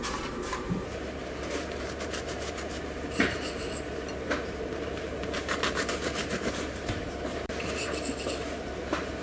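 Knife sawing back and forth through a chocolate loaf cake's crust, in runs of quick rasping strokes, with a single sharp click about three seconds in.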